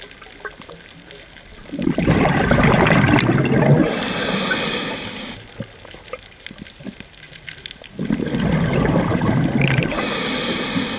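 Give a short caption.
Scuba diver breathing through a regulator underwater: a short hissing inhale through the regulator and a louder, longer rush of exhaled bubbles.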